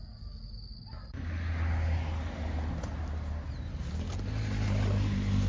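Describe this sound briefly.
Outdoor ambience in grass and scrub: a steady high-pitched insect drone.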